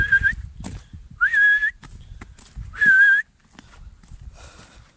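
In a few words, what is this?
whistle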